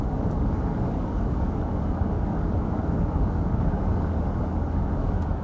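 Steady low road and engine noise of a car driving, heard from inside the cabin.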